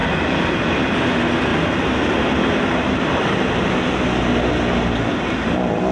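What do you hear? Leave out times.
Freight cars rolling past (tank cars, flatcars and empty double-stack well cars): a steady, loud rumble of steel wheels on rail with a clickety-clack over the rail joints.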